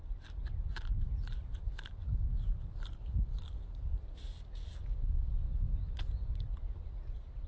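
A person biting and chewing a fibrous strip of yucca flower-stalk pith to crush out its sweet juice: a run of short, crisp crunching clicks. A low rumble of wind on the microphone runs underneath.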